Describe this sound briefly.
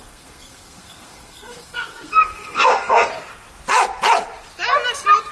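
A dog whining in short high-pitched clusters.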